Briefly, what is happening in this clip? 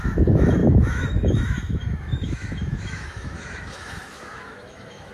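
Crows cawing.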